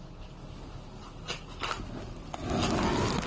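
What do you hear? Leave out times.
Persian cats nibbling at a pot of cat grass: scattered crisp bites and snaps of the blades.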